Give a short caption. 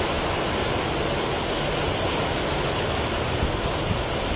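Heavy rain falling steadily: an even, unbroken rushing hiss.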